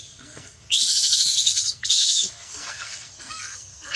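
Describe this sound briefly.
Baby monkey crying.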